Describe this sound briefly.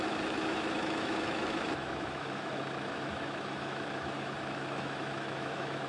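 Vehicle engine idling steadily, with a constant low hum.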